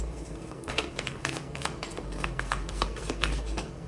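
A tarot deck shuffled and handled by hand: a quick, faint run of light card clicks and flicks starting about a second in.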